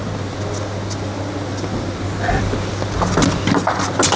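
Table tennis rally starting: after about three seconds of steady low hall hum, the ball gives several sharp clicks in quick succession as it is served and struck off bats and the table.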